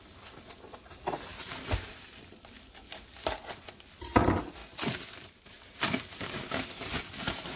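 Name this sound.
bubble wrap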